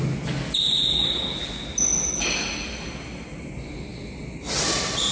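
Badminton rally: a racket strikes the shuttlecock sharply about half a second in and again about one and a half seconds in, each hit leaving a high ringing tone that fades out slowly.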